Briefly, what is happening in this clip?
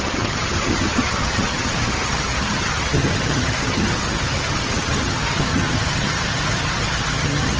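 Heavy rain falling steadily.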